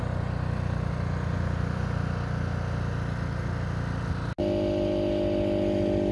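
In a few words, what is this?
generator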